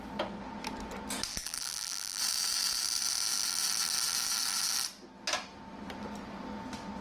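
MIG welder tacking a chassis tube: a couple of clicks as the arc strikes about one and a half seconds in, then a steady hiss from the arc for about three and a half seconds that cuts off suddenly. A single sharp knock follows about half a second later.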